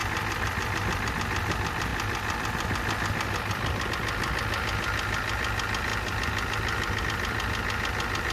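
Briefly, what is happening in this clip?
1988 Ford F-250's 7.3 L IDI V8 diesel running with a rapid, steady clatter and knock, in an engine that also has a leaking high-pressure fuel line.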